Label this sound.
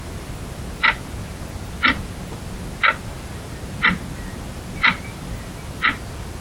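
clock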